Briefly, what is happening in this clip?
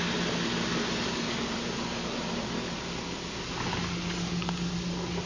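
PDQ tandem automatic car wash in its rinse-dry cycle, heard from inside the car: a steady rush of water spray and dryer air over the car with a steady low hum.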